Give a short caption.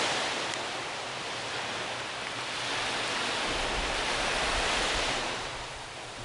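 Small sea waves breaking on a sandy beach and washing up the shore.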